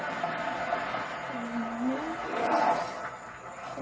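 A person's voice over steady background noise: one drawn-out vocal sound about halfway through, with a short louder moment near the end.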